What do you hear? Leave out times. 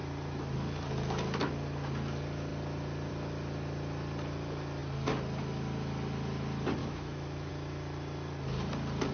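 Eastonmade 22-28 hydraulic log splitter running steadily, its engine and pump humming while a big log is forced through the box wedge.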